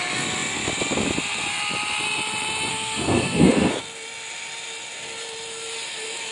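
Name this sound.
zip line trolley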